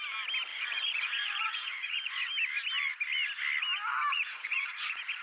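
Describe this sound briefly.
A flock of black-tailed godwits calling together.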